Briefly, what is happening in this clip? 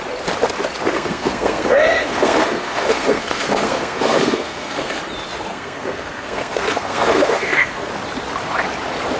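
Splashing and rustling of wet clothing in shallow river water, with several short chirping animal calls scattered through.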